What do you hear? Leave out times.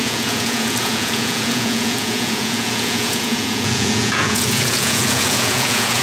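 Commercial kitchen noise: a steady hum of equipment under a continuous hiss, with a few scattered sharp knocks of utensils or pans.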